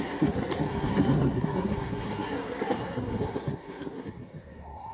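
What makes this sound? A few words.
train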